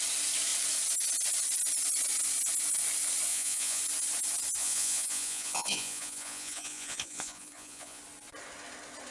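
Tamarind water hitting hot gingelly oil in a clay pot of frying turkey berries, shallots and garlic: a loud sizzling hiss for about five seconds that then dies down as the liquid cools the oil. A wooden spatula clicks against the pot throughout, with a couple of sharper knocks near the end.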